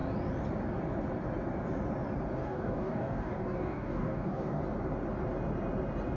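Steady rush of engine and airflow noise inside the cabin of a commercial airliner in flight.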